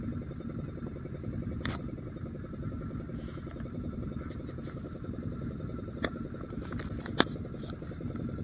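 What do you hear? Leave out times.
A fishing boat's engine running steadily at slow trolling speed, a low continuous rumble. A few sharp clicks or knocks come over it.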